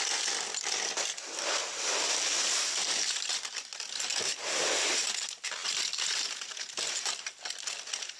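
Wide man-powered snow plow on wheels, its blade scraping snow along a driveway in repeated strokes of a second or two each. A few sharp knocks come between the strokes.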